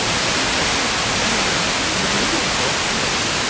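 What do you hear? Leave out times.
Steady hiss of an FM radio receiver on a weak, distant station received by sporadic E, with faint traces of the station's voice buried under the noise.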